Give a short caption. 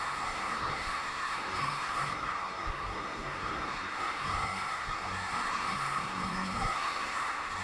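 Polishing lathe running steadily with a cloth mop spinning against a copper-plated brass radiator shell, a constant motor whine and rushing of the mop on the metal.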